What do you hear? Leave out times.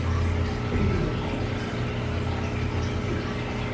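A steady low mechanical hum, like a room fan or air-conditioning unit, runs unchanged throughout.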